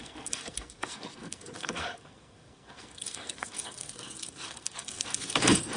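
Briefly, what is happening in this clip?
Two small dogs playing and scuffling together, their metal tether chain and collars jingling with irregular clicks and scrapes.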